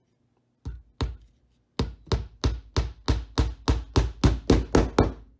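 Small hammer driving a wire brad into wood: two single taps to start it, then a steady run of hammer strikes, about four a second.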